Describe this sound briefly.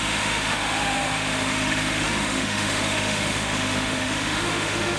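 Kubota B2410 compact tractor's three-cylinder diesel engine running steadily while the front loader is raised and the tractor drives off.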